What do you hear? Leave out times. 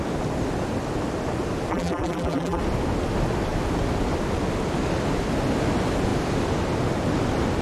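Steady storm ambience: an even rush of rain, wind and surf with no distinct events standing out.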